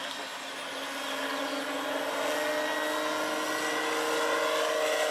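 Large electric RC scale model of an AS-350 Ecureuil helicopter (2.5 m rotor) in flight: steady whine of the electric drive with rotor noise, growing louder over the last second or so.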